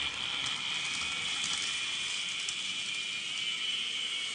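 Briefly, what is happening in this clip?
N-gauge model train running, its motor giving a high, steady whine that sinks a little in pitch.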